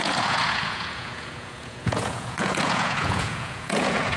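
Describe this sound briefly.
Baseballs smacking into catchers' mitts during a pitching session, about eighteen sharp pops at irregular intervals, sometimes two or three close together.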